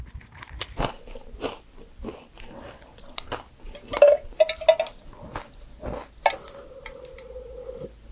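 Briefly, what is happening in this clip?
Close-miked chewing of a soft baked financier cake: wet, sticky mouth sounds with frequent small bites and clicks.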